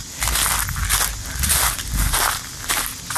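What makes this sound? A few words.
footsteps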